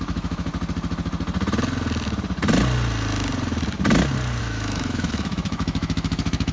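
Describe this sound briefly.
Motorcycle engine catching on the electric starter and settling into a steady idle.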